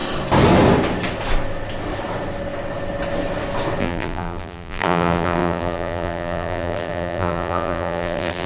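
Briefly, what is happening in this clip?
Hand work on a batch of hard candy.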